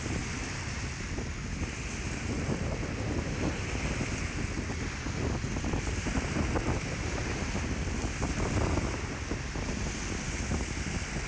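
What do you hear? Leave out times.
Small Lake Erie waves breaking and washing up on a sandy beach, mixed with steady wind rumbling on the microphone.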